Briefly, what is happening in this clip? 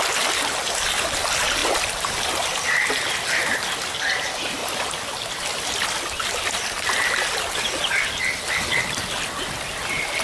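Water rushing and breaking in a container ship's bow wave as the hull pushes through a river: a steady wash with many small splashes. Short high chirps sound now and then over it.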